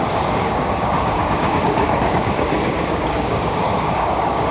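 Indian Railways sleeper-class passenger coaches running past at speed: a loud, steady rumble and rattle of steel wheels on the rails.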